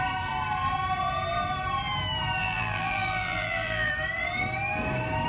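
Several sirens wailing at once, their pitches rising and falling slowly and crossing one another, with a few steady tones held under them. Beneath them is the low running of motorcycle engines from a passing parade of bikes.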